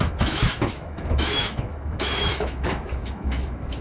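Three short hissing bursts from a workshop tool, each with a thin high whine, amid scattered knocks and clatter of parts being handled.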